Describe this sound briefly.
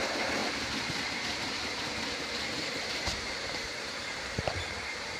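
O-scale MTH Baltimore & Ohio E8 model diesel train with passenger cars running on O-gauge track, a steady rolling rumble and rattle of wheels on rail.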